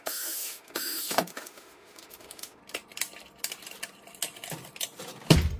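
Small cordless electric screwdriver running in two short bursts of about half a second each, backing screws out of a Roomba's plastic chassis. Then come scattered clicks and rattles of plastic parts being handled, and a knock near the end.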